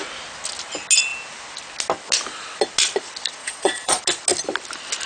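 Sharp, irregular taps and clinks, a dozen or more starting about two seconds in, as an egg's shell is cracked and broken open over an enamel bowl.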